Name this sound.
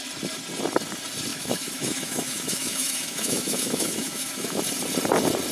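steam train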